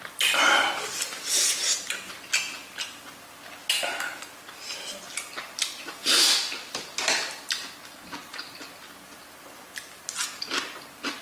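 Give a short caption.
Close-miked eating sounds of sundae gukbap: a wooden spoon scraping and clacking against the earthenware pot, with chewing and slurping of the hot soup. The clicks and knocks come often and unevenly throughout.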